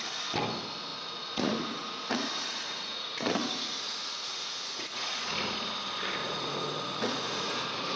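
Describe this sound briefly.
Schirmer Powasert through-feed screwing machine driving screws into a window profile.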